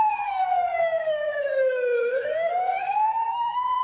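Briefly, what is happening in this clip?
Ambulance siren wailing.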